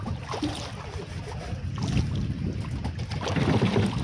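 Steady low rumble of wind on the microphone and choppy water aboard a boat at sea, with a few faint knocks.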